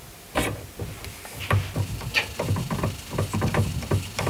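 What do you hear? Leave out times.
Handling of a small steel boring head and a hex key.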